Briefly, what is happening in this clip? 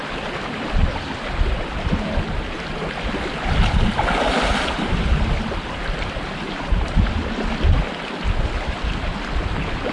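Shallow, rocky mountain river running with a steady rush of water.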